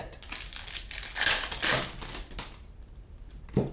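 A trading-card pack wrapper being torn open and crinkled by hand, with the sharpest rustles about a second and a half and two seconds in.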